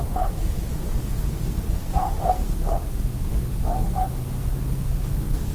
Soundscapes > Urban
Quinzano Verona Distant amb1
The distant rumble of Verona, Italy, recorded from the heights of Quinzano hills in the afternoon of the january 1st. Low roar of the city, a few birds, dogs, some firecrackers. Wide AB omni stereo, recorded with 2 x EM272 Micbooster microphones & Tascam FR-AV2
distant, verona